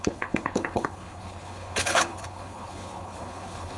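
Light metallic clicks and clinks, a quick run of about seven in the first second, from new steel valve lifters being handled and fitted into the crankcase of a Briggs & Stratton single-cylinder OHV Intek engine. A short scraping rustle comes about two seconds in.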